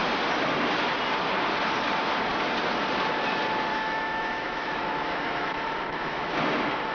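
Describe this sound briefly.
Machinery of an automated newspaper plant running: a loud, steady mechanical noise from conveyors and bundling machines, with faint steady tones. It changes abruptly in character several times.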